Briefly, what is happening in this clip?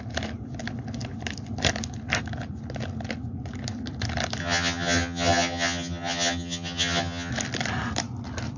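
Plastic candy-packet wrappers crinkling and tearing as small snack packets are handled and ripped open, in an irregular run of crackles.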